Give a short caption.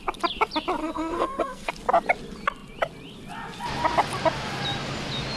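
Chickens.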